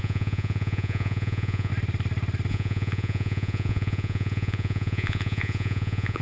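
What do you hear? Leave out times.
ATV engine idling steadily with no revving.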